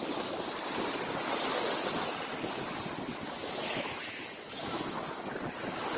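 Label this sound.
sea waves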